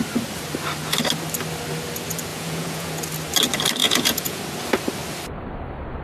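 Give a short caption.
Handling of a guided knife-sharpening kit's metal blade clamp as a knife is fitted and the clamp screw tightened: scattered metallic clicks and clinks at irregular intervals.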